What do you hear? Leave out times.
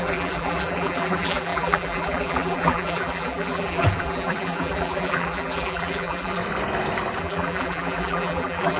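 Water running steadily into a bathtub, a continuous rushing splash as the bath fills.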